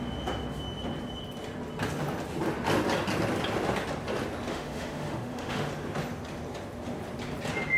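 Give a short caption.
Class 378 electric train standing at the platform with its doors open.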